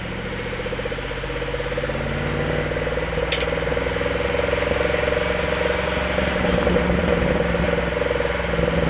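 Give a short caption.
Mercedes C63 AMG's V8 heard at its exhaust tips.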